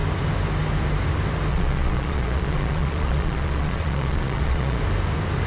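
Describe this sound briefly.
Steady flight-deck noise of an Airbus A319 descending at idle thrust: an unchanging rush of air over the cockpit, heaviest in a low rumble with a hiss above it.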